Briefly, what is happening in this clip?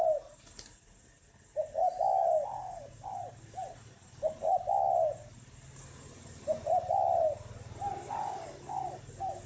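Spotted doves cooing.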